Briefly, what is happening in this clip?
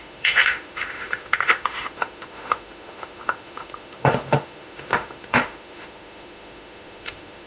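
Tweezers clicking against a plastic rhinestone storage case and small metal nail charms.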